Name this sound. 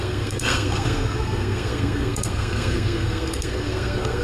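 computer mouse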